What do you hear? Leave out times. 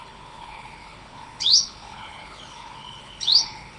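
Olive-backed sunbird (yellow-bellied sunbird) calling.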